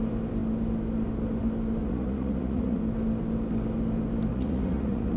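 A steady low electrical or machine hum, even in level throughout, with two faint ticks about four seconds in.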